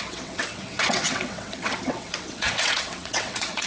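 Crinkling of a foil blind-bag packet being handled and cut open with scissors: a string of short, irregular crackles.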